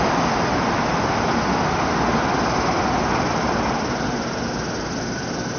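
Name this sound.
train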